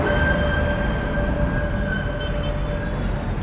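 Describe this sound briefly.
Road traffic noise from a busy city street, with a few steady high-pitched tones that slowly fade away.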